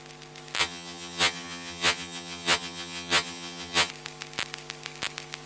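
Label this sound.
phone line noise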